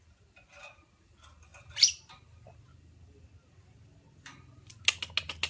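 Female lovebird calling in scattered sharp, shrill chirps over a low steady hum: a loud one about one and a half seconds in, then a quick run of about six chirps near the end.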